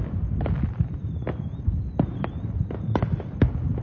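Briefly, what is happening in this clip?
Aerial fireworks going off all around: many sharp bangs and cracks at irregular intervals over a continual low rumble of distant booms.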